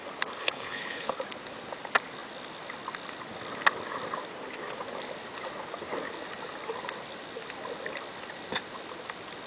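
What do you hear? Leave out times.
Underwater ambience heard through a submerged camera.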